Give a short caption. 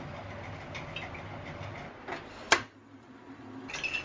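Kitchen handling sounds around a kadai of oil on a gas stove.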